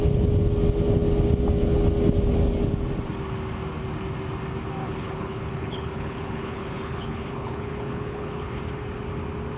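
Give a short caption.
Yamaha 150 HP V6 outboard running at a steady speed, its even hum over the rush of wind and water as the boat planes.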